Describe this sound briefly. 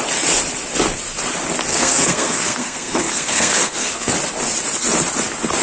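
Nylon fabric of a down sleeping bag and its compression sack rustling and swishing in irregular handfuls as the bag is stuffed into the sack.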